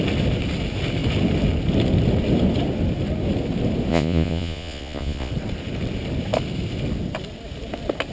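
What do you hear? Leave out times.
Wind buffeting an action camera's microphone as a mountain bike rolls along a dirt road, with tyre rumble underneath.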